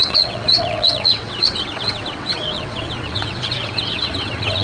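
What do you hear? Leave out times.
Ducklings peeping: many short, high peeps in quick succession.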